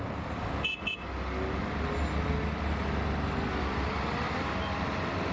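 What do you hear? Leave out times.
Heavy diesel engines of a Volvo EC480D L crawler excavator and a Mercedes-Benz Actros tipper truck running steadily, with the truck driving off across the dirt.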